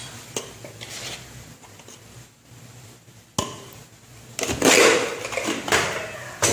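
A spoon and steel kitchenware being handled. After a quiet start there are a few short knocks and clinks in the second half, the loudest about five seconds in.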